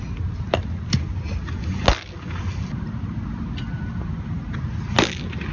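Two sharp pops of a pitched baseball smacking into a catcher's mitt, about three seconds apart, with a couple of faint ticks before the first. The second pop is a changeup clocked at 82 mph.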